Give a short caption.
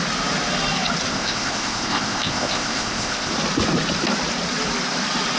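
A few small sharp clicks and rattles of wire leads and clips being handled and attached at a 12-volt battery's terminals, over a steady outdoor background hiss.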